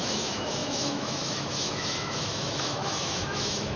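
A chalkboard duster rubbing over a chalk-covered board in quick back-and-forth strokes, about three or four a second, wiping the writing off. The rubbing dies away near the end.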